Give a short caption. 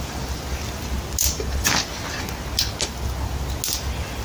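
Small campfire of dry grass and twigs crackling.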